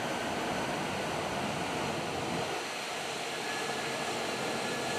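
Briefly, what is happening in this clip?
Lockheed Martin F-35A Lightning II's single Pratt & Whitney F135 turbofan running on the ground as the jet taxis.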